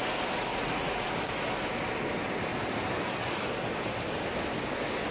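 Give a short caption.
Wind buffeting a phone microphone over the steady rushing wash of water along a moving ferry.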